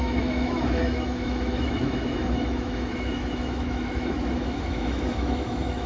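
Running sound inside a JR East E233 series 5000-subseries electric train car travelling at speed: a steady rumble of wheels on rail with a constant low hum.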